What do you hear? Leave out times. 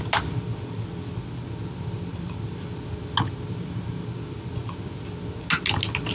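Computer keyboard typing.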